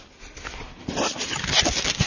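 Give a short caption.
Kayak paddle strokes close to the microphone: water splashing and dripping in crackly bursts.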